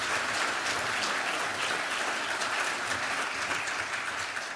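Audience applauding, a roomful of people clapping steadily and beginning to die away near the end.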